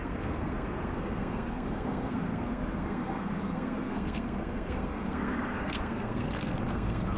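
Outdoor background: a steady low rumble under a thin, steady high-pitched insect drone, with a few sharp clicks in the last two seconds.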